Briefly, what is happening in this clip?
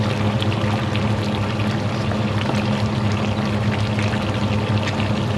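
Deer meat curry simmering in a pot, its thin spiced liquid bubbling with a steady hiss.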